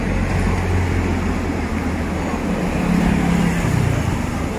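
Low, steady engine rumble, with a stronger low tone held for about a second starting around three seconds in.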